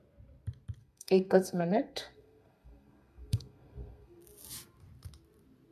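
A woman's voice says a single word, then a quiet small room with a few faint clicks and a brief soft hiss.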